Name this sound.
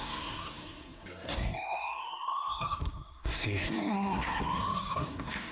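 alarm siren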